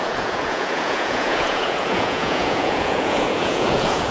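Sea surf breaking and washing over shoreline rocks in a steady rush of white water.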